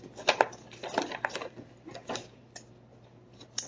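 Soft, scattered clicks and rustles of the Paqui One Chip Challenge box being handled, a few short taps at a time.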